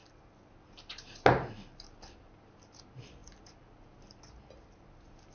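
Hands kneading and pressing a sticky semolina dough on a ceramic plate: soft squishing and handling with light clicks, and one louder knock about a second in.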